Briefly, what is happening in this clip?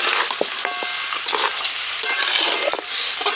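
Raw goat meat sizzling loudly as it goes into a wok of hot mustard oil.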